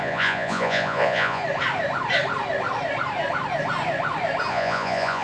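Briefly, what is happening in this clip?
Emergency vehicle siren in a fast yelp.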